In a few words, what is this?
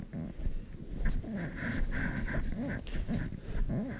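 footsteps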